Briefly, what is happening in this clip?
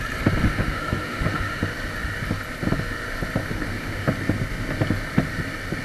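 Off-road motorcycle engine running at a low steady speed, with frequent irregular knocks and rattles as the bike rides over loose stones and gravel.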